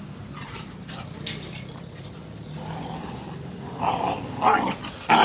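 Excited pet dog at a metal gate, giving three short barks about a second apart in the last two seconds, after some light clicks and taps in the first half.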